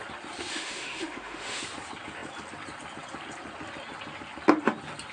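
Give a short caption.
A few sharp clicks and knocks of a utensil and bowl against a steel kadai of vegetable curry, three in all, over a steady low background rumble.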